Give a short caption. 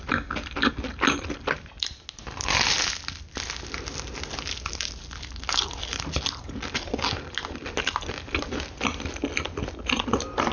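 Close-up crunching and chewing of a croffle topped with honey jelly, crisp cracks coming in quick succession.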